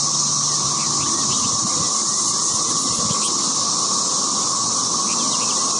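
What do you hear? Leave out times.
Steady high-pitched outdoor insect chorus, with faint, scattered chirps and twitters of American goldfinches now and then.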